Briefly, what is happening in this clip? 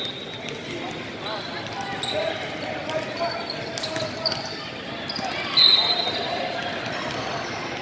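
Basketball being dribbled on a hardwood gym floor, with several short high-pitched squeals of the kind made by sneakers or a referee's whistle, over the chatter of players and spectators in a large gym.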